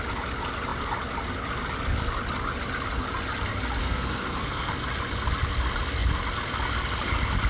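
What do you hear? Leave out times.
Steady trickling and splashing of water circulating in a 200-gallon outdoor aquarium pond, with occasional low thumps.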